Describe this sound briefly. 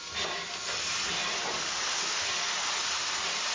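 Stroudley Terrier steam tank locomotive standing in steam, with a loud steady hiss of escaping steam.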